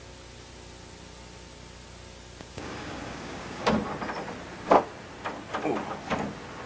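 Room tone that changes about two and a half seconds in, then a short run of knocks and clatters over two to three seconds, the loudest a single sharp knock in the middle.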